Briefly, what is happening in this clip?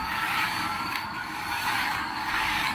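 Battery-powered radio-control toy Airbus A380 driving on a tile floor, its small speaker playing a looping jet-engine roar over the whir of its drive motor.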